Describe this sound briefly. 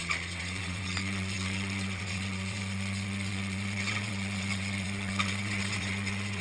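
Side-by-side off-road vehicle's engine running while driving over sand, heard from on board.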